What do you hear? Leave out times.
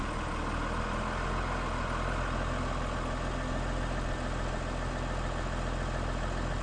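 A Case IH tractor's diesel engine is started.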